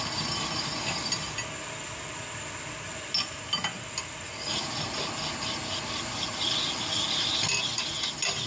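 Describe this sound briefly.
Connecting-rod honing machine running, its stone rasping as a 283 Chevy rod's big end is honed on the mandrel, with a few sharp metallic clicks.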